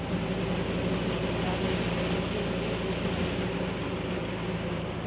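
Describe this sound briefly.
Belt-driven wheat thresher running while wheat stalks are fed in: a loud, steady machine noise with a constant low hum.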